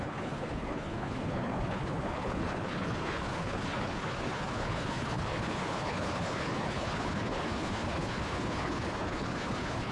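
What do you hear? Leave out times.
Sea surf washing and foaming among rocky shore boulders: a steady rush of water.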